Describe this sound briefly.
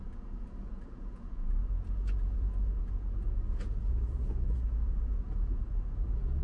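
Car driving on city roads.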